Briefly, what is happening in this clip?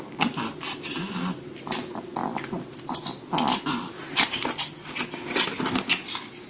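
Small Chihuahua-pug mix dog play-growling in short bouts while it wriggles and wrestles with a hand on a blanket, with many short scuffs of paws and body on the fabric.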